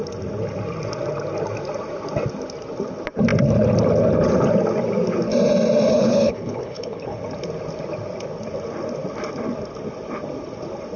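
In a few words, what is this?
scuba regulator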